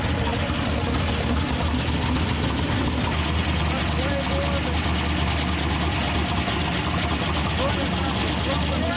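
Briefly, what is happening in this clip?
Carbureted truck engine, fitted with a Holley carburetor and nitrous kit, idling steadily with the intake scoop off while its ignition timing is checked with a timing light.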